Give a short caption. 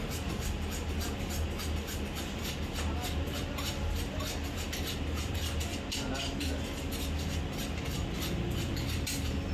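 Cleavers chopping raw meat on a wooden stump block.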